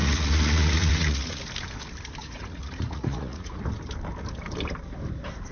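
A bucket of water poured over a person and splashing onto a boat deck. The pour stops about one and a half seconds in, leaving scattered drips and trickling.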